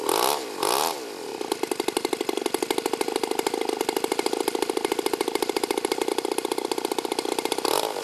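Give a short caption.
RCGF 60cc two-stroke gasoline model-airplane engine giving four short bursts as it tries to start.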